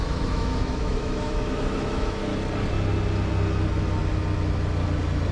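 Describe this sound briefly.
Yamaha MT-07's 689 cc parallel-twin engine running steadily while the motorcycle is ridden along a road, under a steady rushing noise.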